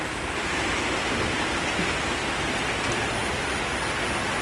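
Heavy rain falling steadily on a corrugated metal roof overhead, an even hiss with no letup.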